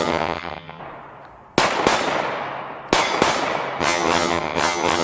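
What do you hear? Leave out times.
Two Sphinx SDP 9mm pistols fired side by side, shots from both guns overlapping in a long, uneven string. Each shot trails off in a long echo.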